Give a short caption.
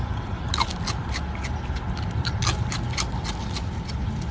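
Raccoon chewing and crunching ring cereal.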